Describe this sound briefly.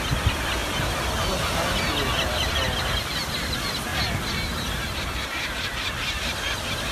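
A flock of gulls calling constantly, many short overlapping cries, over a steady low rumble.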